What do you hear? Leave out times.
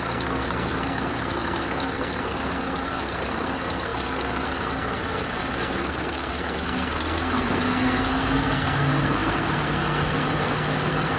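Scania R500's V8 diesel engine running steadily while the truck's hydraulic crane is worked.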